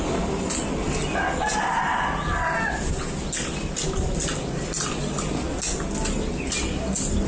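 A drawn-out animal call about a second and a half long, starting about a second in. Scattered light clicks and taps come from eating rice by hand off a steel plate.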